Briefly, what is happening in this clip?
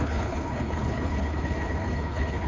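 Bangladesh Railway intercity passenger coaches rolling slowly past as the train pulls out of the station: a steady rumble of wheels on rail.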